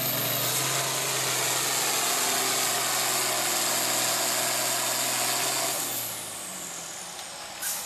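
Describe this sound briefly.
A farm tractor's engine running hard under steady load as it drags a weight-transfer sled at a held, speed-limited pace.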